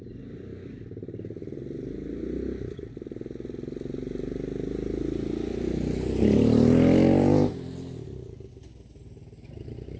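250cc water-cooled Chinese quad bike's engine approaching, then passing at full throttle with revs rising about six seconds in, and fading as it moves away. It is the stock run, floored with the throttle limiter screw still fitted.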